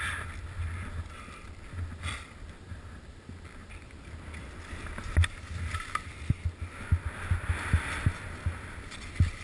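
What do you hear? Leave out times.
Skis sliding through snow, a hiss that swells and fades from turn to turn, over a low rumble with sharp knocks on the action camera as it rides over the snow.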